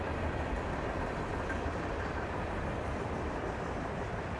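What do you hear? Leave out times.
CSX freight train passing at close range.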